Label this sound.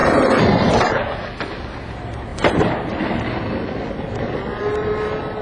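skateboard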